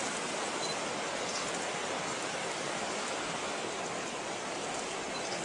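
Steady rushing of a mountain river flowing over a rocky bed, an even hiss.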